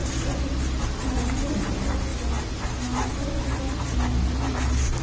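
A pen writing on paper: faint, quick scratching strokes as words are written out.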